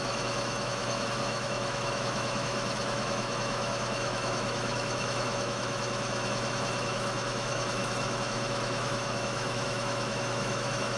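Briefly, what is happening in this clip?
Metal lathe running steadily under power, its chuck spinning while the cutting tool takes a finishing pass on a part's outside diameter. It makes a constant hum with several steady tones over a hiss.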